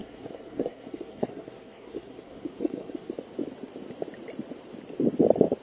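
Muffled underwater sound from a camera held in the water: irregular small clicks and pops of water and bubbles against the housing, with a louder flurry of them just before the end.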